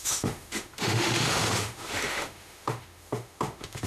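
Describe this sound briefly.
Screwdriver prying at the sheet-metal frame of an LCD panel: irregular sharp metallic clicks and short scrapes.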